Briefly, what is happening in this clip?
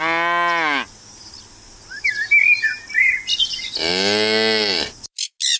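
A sequence of different animal calls cut one after another.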